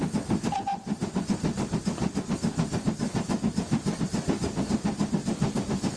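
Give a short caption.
GWR 52xx-class 2-8-0 tank locomotive running under steam, heard close up from its cab side: a loud, steady, quick beat of exhaust and running gear.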